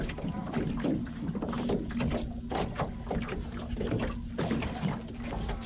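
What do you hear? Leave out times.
Water lapping and slapping irregularly against the hull of a small fishing boat, over a steady low hum.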